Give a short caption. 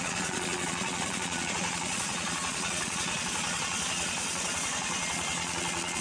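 Homemade bandsaw mill ripping a teak log lengthwise: the machine runs steadily under load while the blade rasps through the wood.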